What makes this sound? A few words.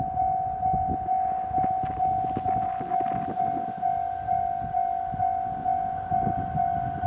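level crossing bell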